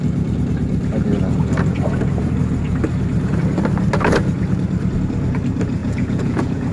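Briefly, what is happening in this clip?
Cast net being hauled in by its rope over the side of a small boat, with small splashes and knocks, over a steady low rumble.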